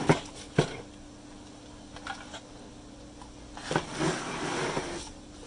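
Cardboard boxes being handled and slid across a table: two sharp taps in the first second, then a rustle of cardboard and tissue paper about four seconds in, over a faint steady hum.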